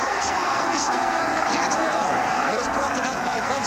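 Stadium crowd noise: many voices shouting and cheering together at a steady level while a long pass is in the air during a college football game.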